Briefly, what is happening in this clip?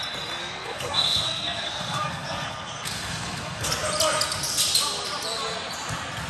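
Busy indoor volleyball gym echoing in a large hall: players' voices calling out and chattering over sharp thuds of volleyballs being hit.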